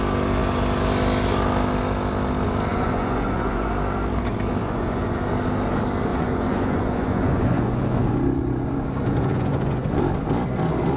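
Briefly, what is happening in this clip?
A geared motorcycle being tow-started on a rope. A few light knocks and clicks come first as the strap is handled.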